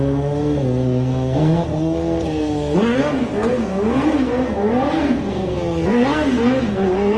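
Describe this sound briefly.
A car drifting.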